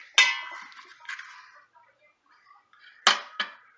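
A serving spoon clinking against the stainless-steel inner pot of an electric pressure cooker while rice is scooped out. One ringing clink comes about half a second in, then a softer one. Two sharp knocks follow close together about three seconds in.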